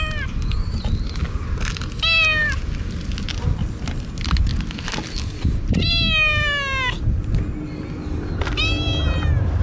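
A calico cat meowing four times, each meow sliding down in pitch; the third, about five and a half seconds in, is the longest and loudest.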